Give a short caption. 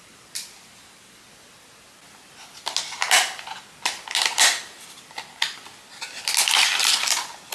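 Blind box packaging being opened by hand: crinkling and tearing in irregular bursts.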